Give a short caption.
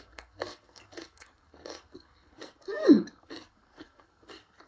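Close-up crunchy chewing of raw cucumber.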